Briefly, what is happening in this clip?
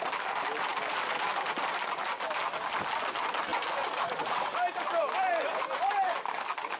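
Clatter of many hooves and running feet on asphalt as a tight group of Camargue horses moves at speed with runners alongside. Over it comes continuous shouting and calling from the crowd.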